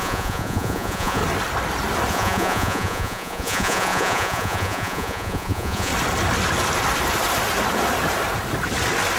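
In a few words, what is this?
sea waves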